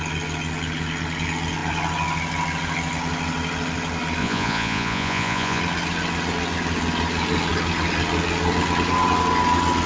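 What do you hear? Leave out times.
Small farm tractor engines running steadily under load as they haul logs up a steep, rutted forest trail.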